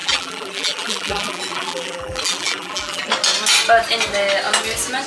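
Cutlery and dishes clinking and knocking during a meal: a run of short, scattered clicks, with voices in the background.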